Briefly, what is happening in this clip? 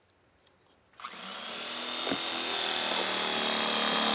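Electric fillet knife running.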